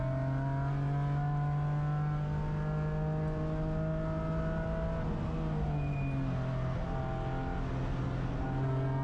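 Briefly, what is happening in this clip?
BMW track car's engine heard from inside the cabin during a hot lap: held at high revs.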